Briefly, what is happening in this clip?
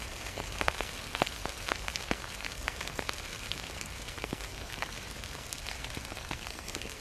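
Gentle autumn rain falling steadily: a constant hiss with many separate drops ticking sharply on close surfaces.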